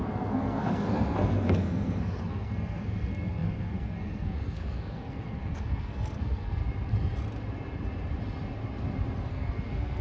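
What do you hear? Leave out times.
Steady city street traffic noise with a low, uneven wind rumble on the microphone.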